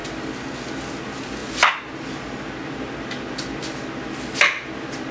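Kitchen knife slicing through an onion and striking the cutting board, two sharp chops about three seconds apart with a few faint ticks between, over a steady low background hum.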